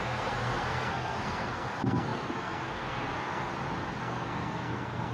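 Distant fireworks going off as short, low booms: a loud one about two seconds in, followed closely by a smaller one, and another near the end. Under them is a steady hum of city traffic.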